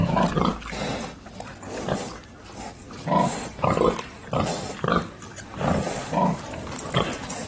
Via 1° Maggio, Bernate VA, Italia - Un maiale nero con i suoi sei maialini in atto di allattamento